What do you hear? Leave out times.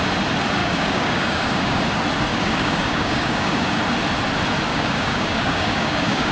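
Lufthansa Airbus A380's four Rolls-Royce Trent 900 jet engines running, a steady rushing noise heard from a distance during its departure on the runway.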